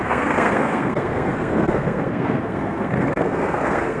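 Wind rushing over the microphone of a helmet camera on a skier moving downhill, mixed with the hiss of skis running over packed snow. The rush swells right at the start and then holds steady.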